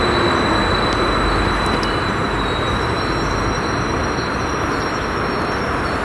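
BLS MUTZ double-deck electric multiple unit (Stadler KISS) running away down the line, its rolling noise slowly fading. A thin high tone from the train dims away in the first few seconds.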